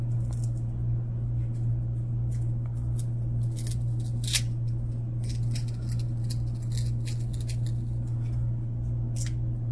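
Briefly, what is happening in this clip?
Trading cards handled in the hands: stiff cardboard cards slid off a small stack one by one, with light scrapes and occasional sharp flicks, over a steady low hum.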